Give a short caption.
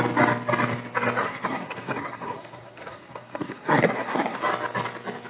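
Muffled, indistinct talking over a steady low hum.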